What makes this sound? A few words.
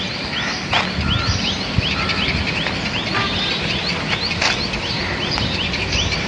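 bird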